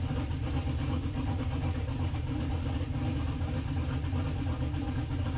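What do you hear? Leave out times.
6.0-litre LS V8 engine idling steadily, firing on all eight cylinders with its dead miss cured: three injectors that weren't injecting have been replaced.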